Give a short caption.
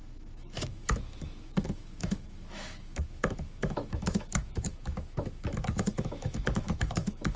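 Typing on a laptop keyboard: fast runs of key clicks in bursts, separated by short pauses with a few single clicks.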